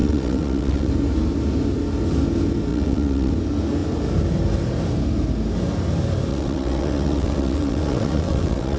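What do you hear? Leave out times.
A loud, steady low rumbling drone.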